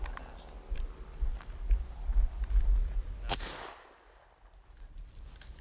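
A single shotgun shot about three seconds in, its report trailing off in a short echo. Before it, a low rumble sits on the microphone.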